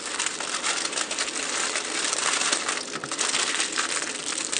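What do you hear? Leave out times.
Aluminium foil crinkling and crumpling as a filled flatbread is rolled up in it and the foil is pressed and twisted around the roll.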